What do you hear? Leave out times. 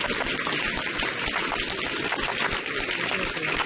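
A small group of people applauding, many sharp hand claps overlapping.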